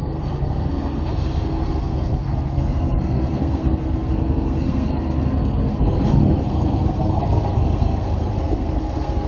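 Steady low rumble of wind buffeting the microphone, mixed with the even hum of a boat engine.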